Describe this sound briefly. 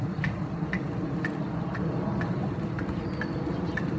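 Horse trotting in a collected, passage-like trot on arena sand.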